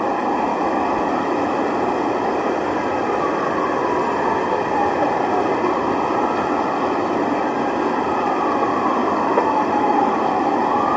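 Emergency vehicle siren wailing, its pitch slowly falling and rising twice, over a steady wash of street noise.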